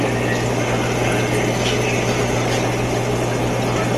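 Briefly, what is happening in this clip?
Aquarium filter running: a steady trickle and splash of water over a low, steady hum.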